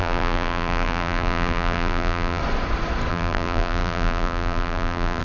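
Motorcycle riding at speed: a steady rush of wind over the rider's microphone mixed with engine and road noise.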